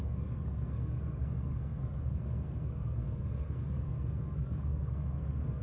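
Steady low rumble of a V/Line passenger train running along the track, heard from inside the carriage, with a few faint light ticks.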